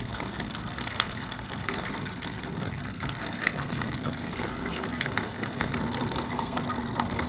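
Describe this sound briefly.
Märklin H0 model locomotive running on the layout's track: a steady motor hum with wheel and rail noise.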